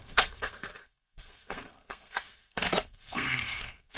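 Packing wrap rustling and cardboard scraping as the wrapped five-star base of an office chair is lifted out of its shipping box, with a few knocks in the first second. The rustling is loudest near the end.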